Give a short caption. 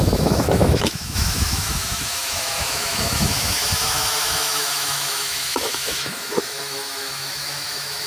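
Small toy quadcopter's motors buzzing during a flight, with rattling, crackle and short knocks.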